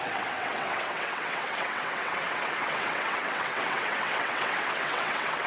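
A large assembly of people applauding steadily, many hands clapping at once.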